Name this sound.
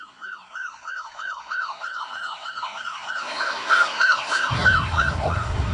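siren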